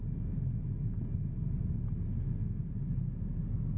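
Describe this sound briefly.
Steady cabin noise inside a Boeing 787-8 airliner.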